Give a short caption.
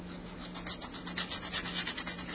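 Nail file sanding the surface of a cured gel fingernail.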